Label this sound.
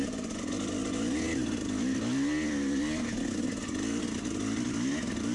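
motorcycle engine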